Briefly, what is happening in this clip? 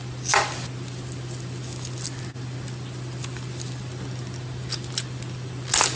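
Ingredient-filled balloons popping one after another as they are cut open over a metal mixing bowl.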